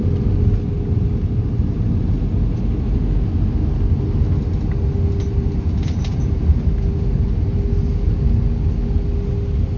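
Cabin noise of a jet airliner taxiing on the ground: a steady low rumble from the engines and rolling gear, with a steady hum.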